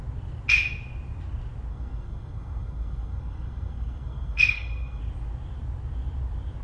room window, Gojo Guest House Annex, Kyoto - at 20:00, every night
every night, percussionist sounding the streets around, he says it is for good luck